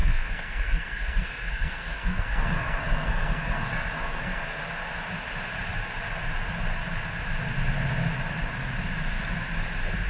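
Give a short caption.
A raft on Poseidon's Peril, a Van Egdom raft water slide, rushing through its plastic tube and bowl: running water and a low, constant rumble with many small bumps as the raft slides over the slide's joints. A steady high-pitched hum runs underneath.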